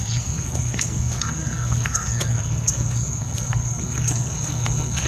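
Outdoor ambience of insects trilling steadily in one high tone, over a low hum, with scattered soft footsteps on pavement and a few faint chirps about one and a half seconds in.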